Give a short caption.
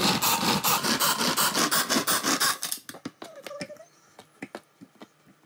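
Hand-operated mini food chopper chopping tomatoes.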